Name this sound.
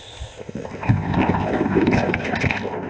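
scuba bubbles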